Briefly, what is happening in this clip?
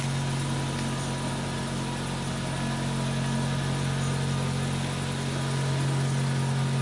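Car engine running at idle with a steady low hum.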